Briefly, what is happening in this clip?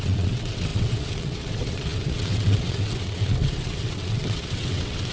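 Heavy cloudburst rain drumming on a moving car's windscreen and roof, heard from inside the cabin as a steady loud hiss.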